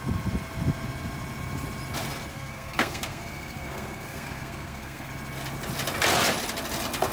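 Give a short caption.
Natural-gas automated side-loader garbage truck working its hydraulic arm over the running engine, with repeated clunks and bangs as the arm grips, lifts, dumps and sets down a wheeled trash cart.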